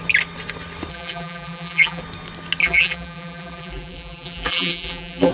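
Flour being poured from a plastic canister into a Thermomix mixing bowl: a few short scratchy rustles, then one louder rush of pouring and a thump near the end.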